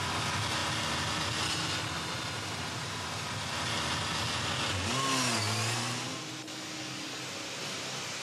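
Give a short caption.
Motorcycle engine at full throttle, its pitch climbing and dropping back at each gear change, over and over, over a steady rushing noise.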